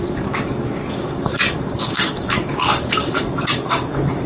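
A person chewing a mouthful of chicken and rice, with faint wet smacks and clicks at irregular intervals.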